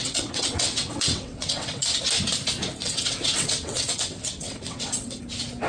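A dog's claws clicking and tapping on a hardwood floor as it pushes a food-filled rubber Kong toy around, the toy knocking now and then. The clicks come thick and fast at first, then thin out after about three and a half seconds.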